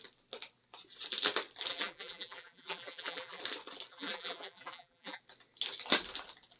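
Plastic poly mailer bag crinkling and tearing in irregular crackles as it is handled and cut open with a folding pocket knife, with one sharper crackle about six seconds in.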